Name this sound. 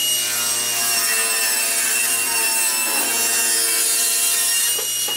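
table saw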